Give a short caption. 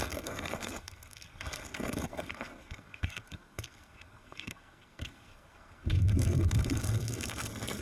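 Scuba regulator exhaust bubbles heard underwater.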